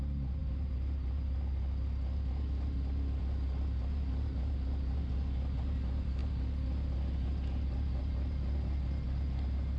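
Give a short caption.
Caterham 620R's supercharged four-cylinder engine running at low revs as the open car rolls slowly, with a deep steady rumble.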